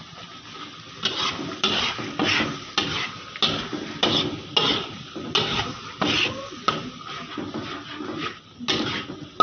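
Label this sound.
stirring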